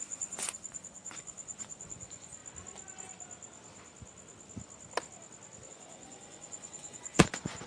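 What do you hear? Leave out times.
Crickets chirping in a steady, fast-pulsing high trill, with a series of sharp clicks and knocks from handling.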